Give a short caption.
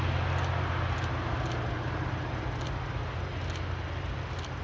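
MBTA commuter train pulled by an EMD GP40MC diesel locomotive, pulling out.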